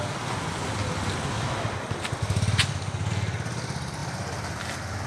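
A small engine running steadily with a low, even chugging. A few sharp clicks sound over it, the loudest about two and a half seconds in.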